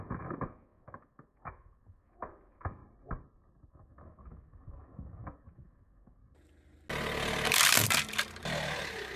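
Water beads spilling from a crushed plastic tub and bouncing on asphalt, slowed down: a string of irregular soft taps and clicks, muffled. About six and a half seconds in, a much louder, fuller noise takes over.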